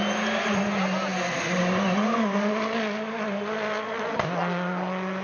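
Citroën C3 rally car's turbocharged four-cylinder engine running hard at a held, slightly wavering pitch as the car drives past.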